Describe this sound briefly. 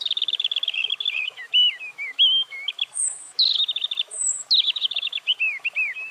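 European robin singing.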